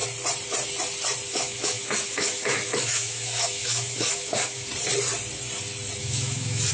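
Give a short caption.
Wooden spatula stirring and scraping a dry powder around a non-stick pan.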